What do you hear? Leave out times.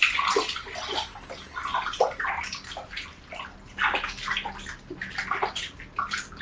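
Scattered small clicks.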